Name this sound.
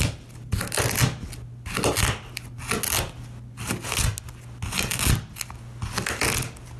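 sand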